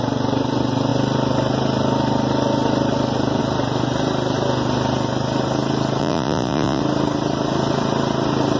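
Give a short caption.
Four-wheeler (ATV) engine running steadily as it drives along at an even pace.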